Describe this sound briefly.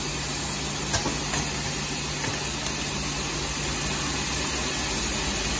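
Ultrasonic mask valve welding machine running with a steady hum and a low held tone.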